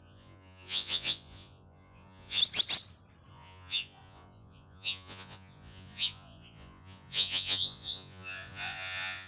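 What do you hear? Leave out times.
Small songbirds calling.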